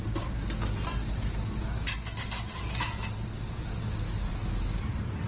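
Pork chop sizzling on a hot cast-iron sizzling plate over a gas burner, a steady hiss, with metal tongs clicking against the plate several times around the middle. A steady low rumble runs underneath.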